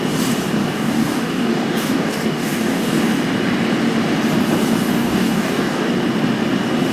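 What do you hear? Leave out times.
Steady machine hum with a thin, high, constant whine, unchanging throughout, with a few faint high rustles now and then.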